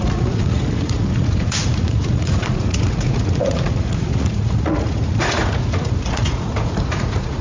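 Wood fire crackling in a wood-burning stove, with scattered sharp pops, one much louder about one and a half seconds in. A few knocks around the middle as split wood is fed onto the fire.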